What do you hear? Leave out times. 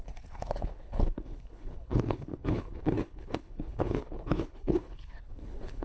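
Frozen flavoured ice being bitten and chewed close to a clip-on microphone.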